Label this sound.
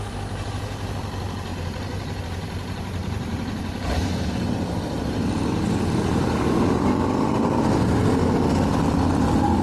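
motorcycle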